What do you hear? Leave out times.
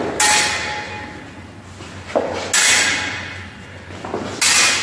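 Feet stamping on a wooden floor and thin practice sword blades clashing, echoing in a large hall.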